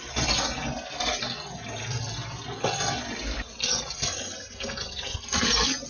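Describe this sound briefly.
Kitchen tap running into a plastic basin in a steel sink, with plastic bags crinkling as meat is unwrapped.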